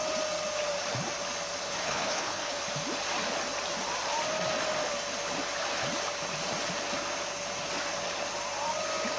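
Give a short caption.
Wind on the microphone by the lakeshore.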